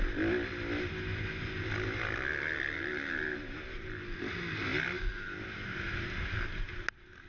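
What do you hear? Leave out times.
Motocross dirt bike engine revving up and down again and again as the bike accelerates and shifts around a dirt track, heard from an onboard camera.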